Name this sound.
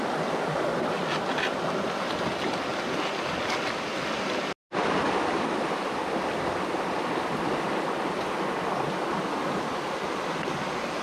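stream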